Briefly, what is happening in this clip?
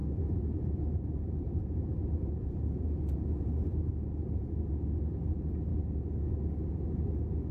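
Steady low roar of an Airbus A321 in flight, engine and airflow noise heard inside the cabin from a window seat.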